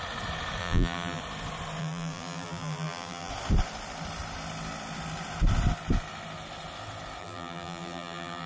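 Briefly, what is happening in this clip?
Kubota 4WD tractor's diesel engine running steadily, pulling a cultivator, under a haze of wind noise.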